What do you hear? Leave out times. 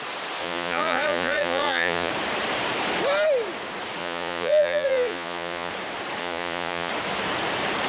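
River water rushing steadily over a small rocky cascade close to the microphone.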